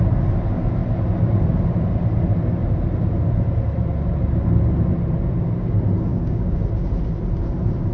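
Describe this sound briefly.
Maruti Suzuki Baleno heard from inside the cabin while driving: a steady engine drone and road rumble.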